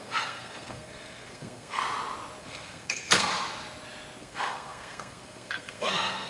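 A man's heavy, forceful exhalations, about one every second and a half, in time with the reps of a dumbbell split squat, with a few light clicks between them.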